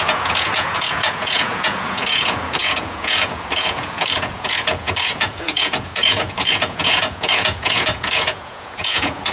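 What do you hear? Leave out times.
Ratchet wrench turning a bolt.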